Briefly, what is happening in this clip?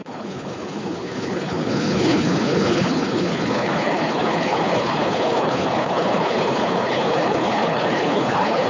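A freight train hauled by a JR Freight EH200 electric locomotive passes at close range.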